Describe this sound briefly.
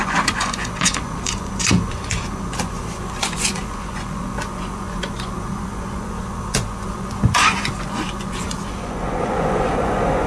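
Scattered clicks, taps and short scrapes of plastic opening cards working under the glass back cover of a Samsung Galaxy S6 to pry it off. A faint steady hum lies underneath.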